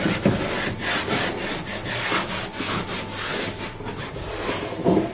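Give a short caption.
Wooden cabin woodwork being scrubbed by hand with an abrasive pad to clean it before varnishing: fast, scratchy back-and-forth rubbing strokes.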